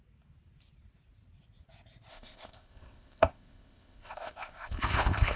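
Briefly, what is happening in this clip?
Hands washing cut catfish pieces in water in a metal basin.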